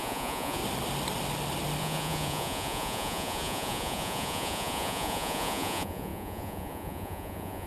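Steady rushing outdoor noise of city traffic, with wind on the microphone. A low hum comes through briefly about half a second in, and the hiss drops away sharply about five and a half seconds in.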